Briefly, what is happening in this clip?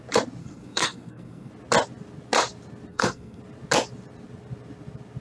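Trading cards set down one at a time onto piles on a table, each landing with a sharp click.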